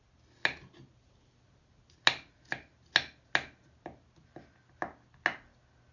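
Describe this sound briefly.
Knife slicing and chopping a crumbly Lush bubble bar on a wooden cutting board: each stroke is a crisp snap as the blade cracks through the bar and hits the board.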